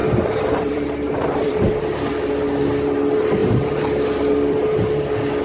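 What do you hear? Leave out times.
Motorboat engine running steadily at speed, with wind and water rushing past and a few sharp thumps as the hull slaps the waves.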